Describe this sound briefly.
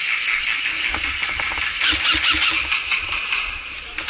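Airsoft electric rifles firing several rapid full-auto bursts, each a fast mechanical rattle of shots.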